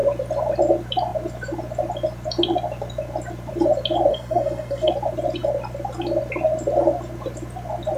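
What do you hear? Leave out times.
Aquarium water bubbling and gurgling continuously, with small scattered pops, over a steady low hum of the tank's equipment.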